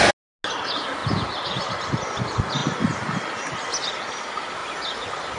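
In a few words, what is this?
birds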